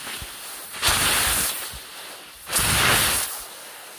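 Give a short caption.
A man imitating with his voice the exhaust chuffs of a steam locomotive pulling away.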